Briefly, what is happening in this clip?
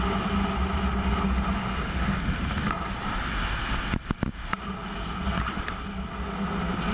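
2006 Yamaha YZF-R1's inline-four engine with a Yoshimura titanium exhaust running steadily on the road, heard from a camera mounted on the bike.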